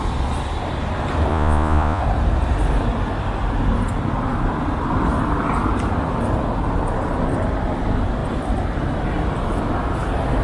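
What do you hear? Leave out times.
City street traffic.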